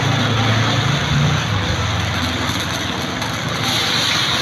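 Pork barbecue skewers sizzling over a charcoal grill, a steady hiss with a low hum underneath. The hiss gets brighter near the end, as more marinade is brushed on.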